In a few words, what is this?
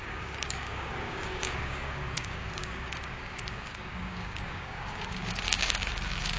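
plastic packaging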